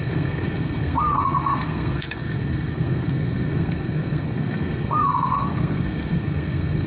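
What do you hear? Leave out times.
Zebra dove cooing.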